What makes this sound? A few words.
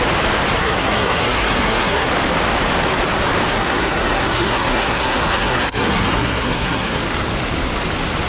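stream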